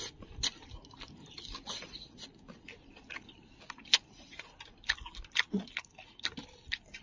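A person chewing and eating close by: irregular small clicks and mouth smacks, as grilled fish and rice are eaten by hand.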